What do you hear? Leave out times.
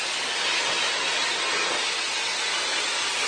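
Cold-fire pyrotechnic fountain cartridge burning in a handheld sparkler gun.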